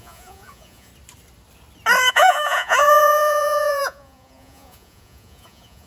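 A rooster crows once, about one and a half seconds in: a few short choppy notes, then one long held note lasting about a second.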